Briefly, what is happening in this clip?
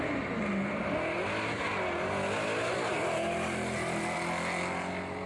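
Drag race cars' engines at full throttle. One car is accelerating away down the strip.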